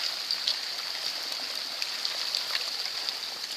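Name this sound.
river water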